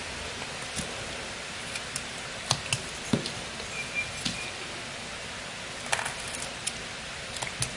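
Pocket knife blade slicing small shavings from a piece of Eastern white pine: irregular short cuts and clicks over a faint steady hiss.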